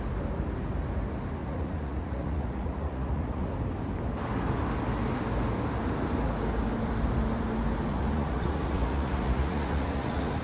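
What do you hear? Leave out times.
Steady background road-traffic noise, an even rumble and hiss with no distinct events.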